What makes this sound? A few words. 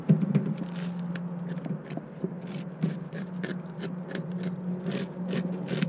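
fish scaling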